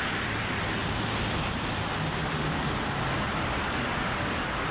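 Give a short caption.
Steady rushing noise of typhoon wind and rain over a waterlogged city sidewalk, with road traffic running underneath.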